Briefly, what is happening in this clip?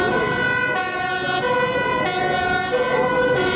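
A fire service vehicle's engine pulls away.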